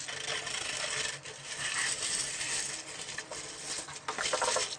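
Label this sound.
pouring liquid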